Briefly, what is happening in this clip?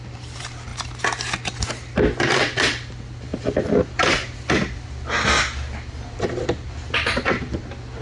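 Scattered clicks, taps and short plastic rustles from handling a trading card in a hard clear plastic holder and setting it on a display stand, over a faint steady low hum.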